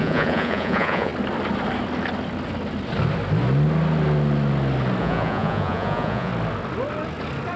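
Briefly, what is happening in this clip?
Engines of World War II-era army jeeps and trucks running on a street.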